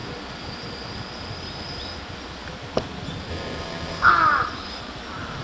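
A crow caws once, about three and a half seconds in.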